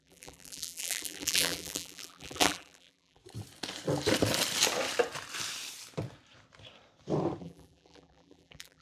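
Clear plastic shrink wrap being cut and torn off a cardboard product box, crinkling and crackling in two long stretches, followed by a few shorter, softer rustles and taps as the box is handled.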